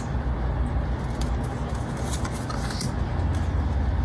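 Pokémon trading cards being handled one at a time: card stock sliding and flicking against the stack, with two sharp snaps, one right at the start and one about three seconds in, over a low steady hum.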